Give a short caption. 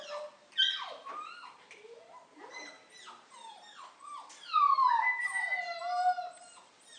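Young puppy whining and yelping over and over, short high cries that slide in pitch.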